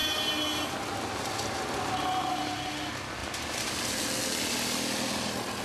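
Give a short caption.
Road traffic on a rain-soaked street: a steady hiss of vehicles passing on the wet road.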